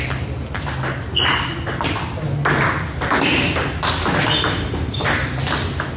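Table tennis ball knocks: a ball struck by rubber paddles and bouncing on the tables, making sharp, irregular clicks about two a second.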